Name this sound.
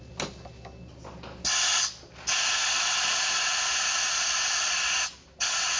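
regulator purge valve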